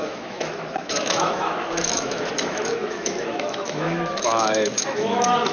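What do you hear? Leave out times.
Murmured background conversation, with poker chips clicking again and again as a player shuffles a stack of them in his hand.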